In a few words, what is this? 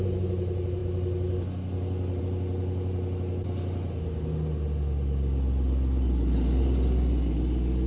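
car exhaust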